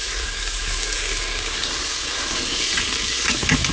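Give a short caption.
Frozen green beans sizzling steadily in butter and bacon grease in a stainless steel pot.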